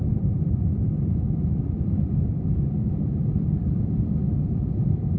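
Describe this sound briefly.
Steady low roar of an Airbus A320's jet engines and rushing air heard inside the passenger cabin during the climb after takeoff.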